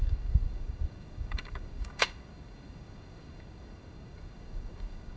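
Mechanical clicks of a Hi-Point JHP .45 ACP pistol being handled between shots: a few small clicks, then one sharp metallic clack about two seconds in. A low rumble comes in the first second.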